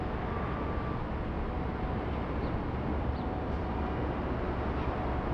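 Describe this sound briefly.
Airbus A380-861 airliner on final approach with its gear down, its four GP7200 turbofan engines giving a steady, deep rumble with faint high whining tones.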